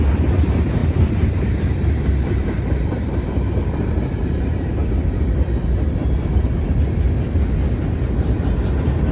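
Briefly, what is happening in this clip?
Freight train of tank cars and covered hoppers rolling past: a steady rumble of steel wheels on rail with a running clickety-clack of wheels over the rail joints.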